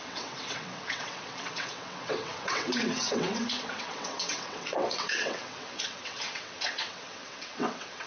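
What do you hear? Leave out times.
Wet paper pulp being scraped out of a stainless-steel food-processor bowl with a plastic spatula and dropped into a plastic tub: irregular sharp knocks and scrapes of the spatula against the bowl, with soft wet plops of pulp.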